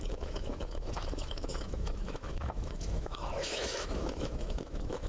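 Close-miked chewing of a mouthful of saucy rice, with dense wet mouth clicks and crackles. A brief breathy hiss comes about three and a half seconds in.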